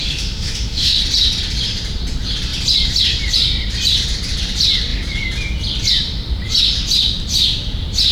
Berlin Bürknerstr., backyard window - early morning ambience
atmoshere in backyard, early morning
(Sony PCM D50, Primo EM172)
Berlin, Germany, 20 May 2019, 05:15